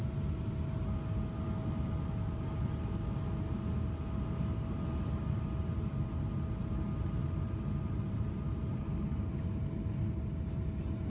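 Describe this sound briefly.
Cabin noise inside a Boeing 777-300ER on approach: a steady deep rumble of airflow and its GE90-115B engines.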